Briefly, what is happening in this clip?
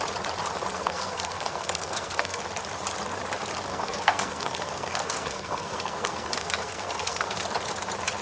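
Recorded forest rain ambience mixed with a crackling fire: a steady hiss of rain under scattered pops and crackles.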